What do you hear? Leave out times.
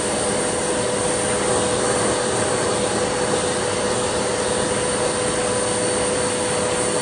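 MOOSOO U1400-PLUS 1400 W upright vacuum cleaner running steadily, its hose nozzle sucking on carpet: an even rush of air with a steady whine over it.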